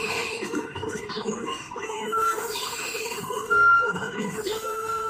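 Mitsubishi dump truck's diesel engine running steadily while its raised tipper body is lowered, with three brief high squeaks partway through.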